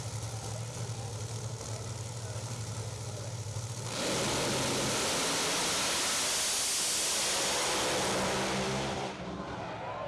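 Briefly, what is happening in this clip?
Pro Mod drag racing cars' engines at the starting line.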